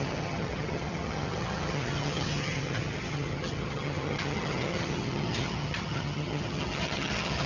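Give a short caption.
Street noise with passing traffic.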